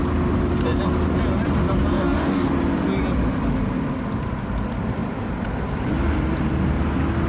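Car engine and road noise heard from inside the moving car as a steady low rumble. The engine note drops away about two and a half seconds in and climbs back up about five and a half seconds in.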